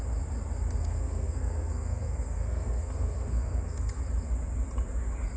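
Crickets chirring as one steady, high-pitched drone over a low steady rumble, with two faint clicks about one and four seconds in.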